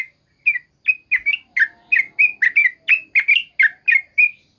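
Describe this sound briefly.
Caged yellow-vented bulbul (trucukan) singing.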